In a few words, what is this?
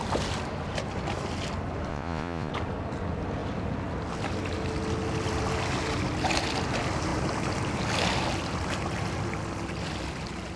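boat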